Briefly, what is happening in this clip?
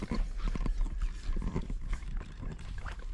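Irregular knocks and scrapes of a landing net and its pole against an inflatable boat, with water sloshing as a big carp is brought up to the net.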